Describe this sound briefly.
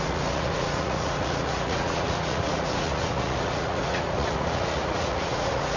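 Cloth rag rubbing boiled linseed oil into a wooden axe handle: a run of soft, repeated wiping strokes over a faint steady hum.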